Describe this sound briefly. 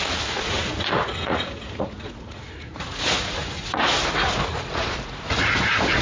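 A flock of domestic ducks quacking and chattering in several loud stretches, with quieter gaps between them.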